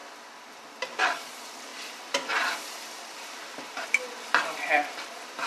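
Butter melting and sizzling with flour in a frying pan to make a roux, stirred with a utensil that scrapes the pan in short strokes about once a second over a faint, steady sizzle.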